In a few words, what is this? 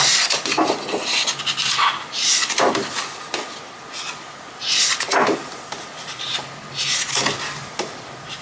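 book pages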